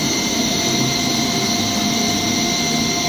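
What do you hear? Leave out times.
Style 730/3000 CNC lathe turning a metal workpiece: the spindle drive gives a steady multi-tone whine over the noise of the cut.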